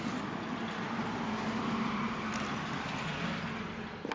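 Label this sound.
background noise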